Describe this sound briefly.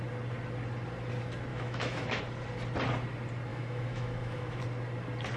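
A steady low hum of room equipment.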